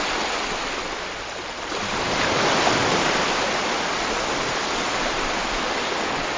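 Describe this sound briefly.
Ocean surf on a sandy beach.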